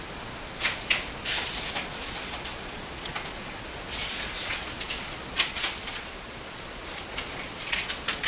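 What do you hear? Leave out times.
A cat scrabbling on a tile floor, with claws clicking and scratching on the tiles and a small crumpled ball being batted about.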